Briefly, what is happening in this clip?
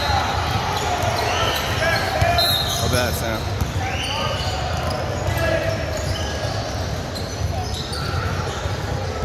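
Basketball being dribbled on a hardwood court in a large, echoing gym, with players' voices calling out.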